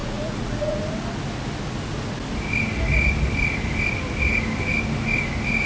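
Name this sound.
neighbour noise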